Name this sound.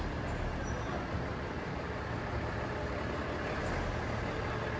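diesel railcar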